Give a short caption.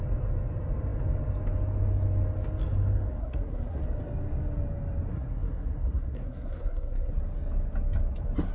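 Volvo FH truck's six-cylinder diesel engine running steadily at low speed as the truck manoeuvres, heard inside the cab as a low rumble with occasional clicks and rattles.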